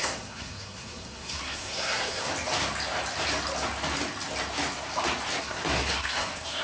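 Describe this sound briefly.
Water running and splashing in an uneven stream.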